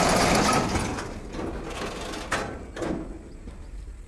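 An SUV's tyres rolling up a steel loading ramp of slatted plates: a loud, rattling clatter that fades over the first second or so, then two sharp knocks about half a second apart.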